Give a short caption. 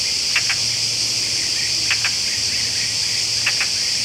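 Insects chirring in a steady high-pitched drone.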